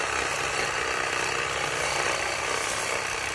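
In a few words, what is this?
pole saw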